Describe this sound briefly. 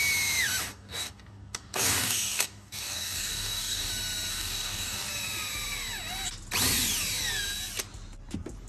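Cordless drill boring holes up through a plastic front splitter and into the car's front bumper, run in a series of short bursts: the motor whine rises as the trigger is squeezed and falls away as it is released.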